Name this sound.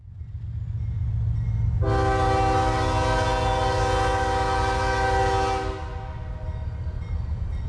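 train horn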